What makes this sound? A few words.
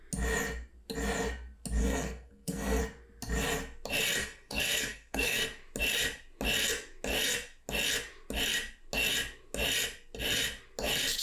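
hammer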